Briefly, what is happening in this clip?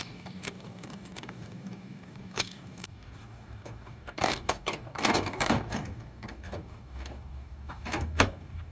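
Scattered clicks, clinks and knocks of metal bracket hardware and a chrome trumpet air horn being handled and bolted onto a plastic truck grille.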